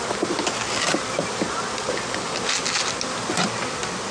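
A swarm of Africanized honey bees buzzing steadily around an opened nest cavity in a house wall, with scattered knocks and scrapes, loudest around two and a half to three and a half seconds in, as the comb is dug out by hand.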